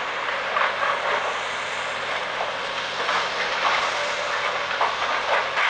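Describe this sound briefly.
A house being pulled down by an excavator: masonry and debris crashing and clattering in bursts.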